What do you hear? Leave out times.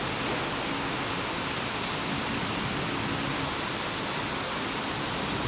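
Steady rushing noise.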